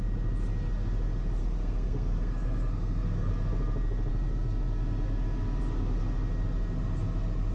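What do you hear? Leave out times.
Helicopter cabin noise in steady flight: a loud, even rotor drone with a steady high whine from the engine over it.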